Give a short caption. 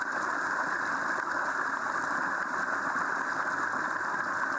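Steady, unbroken rush of stream water flowing over a shallow slope.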